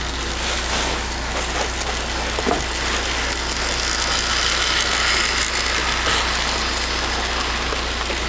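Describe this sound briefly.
Toy train running around its oval track, a steady hissing whir from its small motor and wheels, broken by a few sharp knocks.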